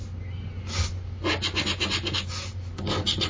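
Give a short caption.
A scratchcard's coating being scratched off in three short bursts of quick, even strokes, with brief pauses between them.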